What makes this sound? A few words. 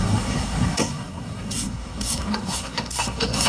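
ratchet wrench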